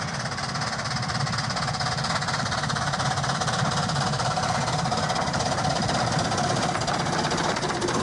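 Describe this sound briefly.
Miniature steam locomotive's whistle.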